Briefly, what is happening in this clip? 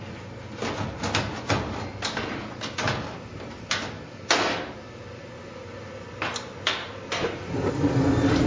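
Sheet-metal clicks and knocks as a furnace's front access panel is handled and pulled off.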